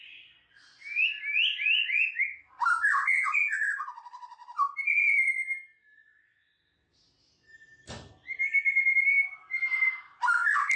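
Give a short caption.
White-rumped shama singing two loud phrases of clear whistles and quick falling notes, with a short pause between them.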